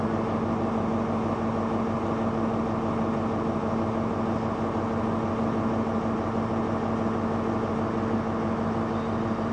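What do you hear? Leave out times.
Steady drone of an idling diesel train engine: a constant hum at an even pitch and level that does not rise or fall.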